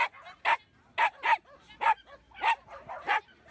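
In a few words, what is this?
dog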